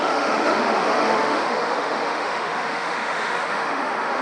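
Road traffic noise from vehicles on the road: a steady rush of tyres and engines that eases slightly over the first few seconds.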